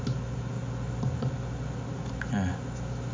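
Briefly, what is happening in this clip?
A few scattered computer mouse clicks, sharp and sparse, over a steady low hum.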